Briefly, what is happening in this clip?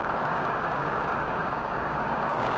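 Mazda RX-8's twin-rotor Wankel engine running at track speed, heard from inside the car under heavy wind and road noise.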